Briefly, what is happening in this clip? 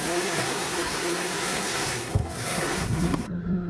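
Turbocharged 2JZ straight-six in a swapped Mustang pulling hard through the gears. Its pitch climbs and drops back again and again at the shifts.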